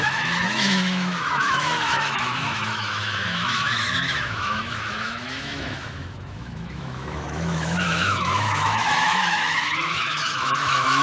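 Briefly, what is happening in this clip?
Nissan 240SX drift car revving hard under wheelspin, the engine note climbing and dropping again and again while the rear tyres screech.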